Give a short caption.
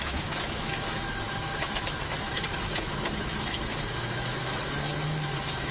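A 1989 Toyota Celica GT4 rally car driven hard along a special stage: the turbocharged four-cylinder engine's pitch rises and falls as it works, under loud steady tyre and road noise.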